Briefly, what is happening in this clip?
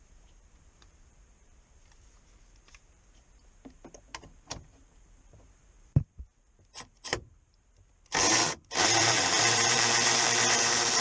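Cordless power driver spinning a socket to back out the 10 mm bolts holding the pillar and grab-bar trim.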